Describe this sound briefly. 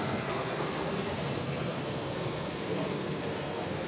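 Small mountain-stream waterfall pouring over boulders into a rock pool: a steady, even rush of water.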